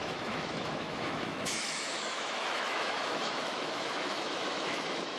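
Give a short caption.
Wooden roller coaster train running over its track, a loud continuous rumble of wheels on the wooden structure. Its level and tone change abruptly several times.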